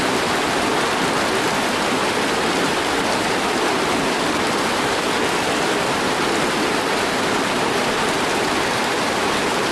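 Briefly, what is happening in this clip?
Heavy tropical rain pouring down: an even, unbroken hiss that holds steady throughout.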